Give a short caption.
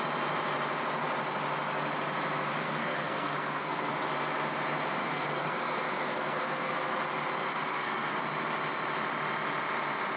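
MaK 6M551AK six-cylinder, four-stroke, medium-speed marine diesel engine running steadily on a test run after its rebuild, heard loud and close in the engine room.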